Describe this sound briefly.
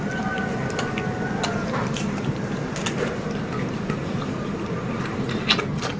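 A piglet sucking milk from a baby bottle, with the baby monkey beside it also suckling.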